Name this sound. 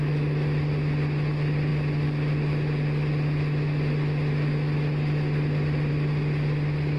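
train engine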